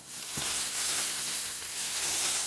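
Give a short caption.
Rice stalks and straw rustling and crackling as cut rice is gathered into a sheaf by hand.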